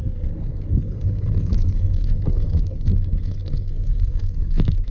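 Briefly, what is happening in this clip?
Wind buffeting the microphone of a camera carried outdoors: an uneven low rumble with a few short knocks from handling.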